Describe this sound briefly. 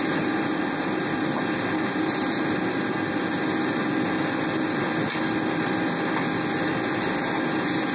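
Steady cabin hum and air rush inside a Boeing 757 airliner as it moves off the gate, with a couple of brief clicks.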